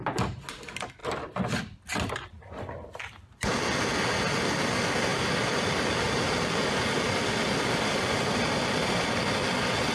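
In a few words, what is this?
gas torch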